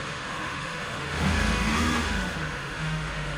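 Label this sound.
truck engine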